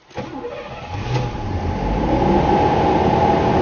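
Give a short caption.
1982 Pontiac Trans Am's 305 V8 running.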